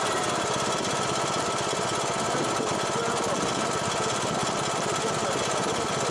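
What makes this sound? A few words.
rice transplanter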